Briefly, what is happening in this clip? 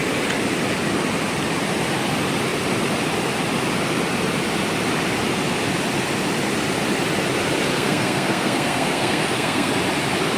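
Rushing water of a rocky mountain stream's whitewater rapids, loud and steady.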